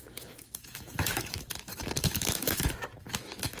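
Plastic packaging crinkling and crackling as it is pulled off a portable charger, in a run of irregular crackles from about a second in until near the end.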